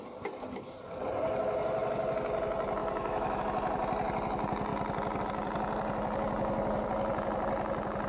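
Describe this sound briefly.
Richpeace CNC sewing machine stitching through padded leather-like sheet.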